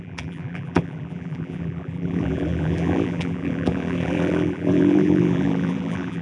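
A motor vehicle engine passes close by, swelling to its loudest about five seconds in and then fading. A few sharp knocks of a heavy knife chopping on a wooden block come before and after it.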